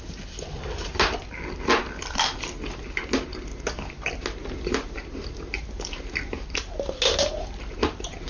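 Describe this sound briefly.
White chocolate egg being bitten and chewed close to the microphone: irregular sharp snaps of the chocolate shell breaking, with chewing and mouth sounds between.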